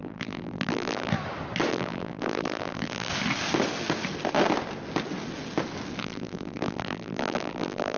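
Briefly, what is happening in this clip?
Professional firework display with aerial shells bursting. A few separate bangs come first.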